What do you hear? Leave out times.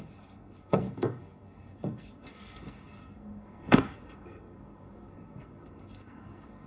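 Fingertips tapping and pressing on a glass screen protector laid over a phone on a table.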